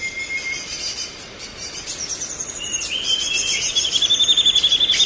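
Outdoor wildlife calls: high-pitched chirping, then a fast pulsing trill that starts about three seconds in and grows louder.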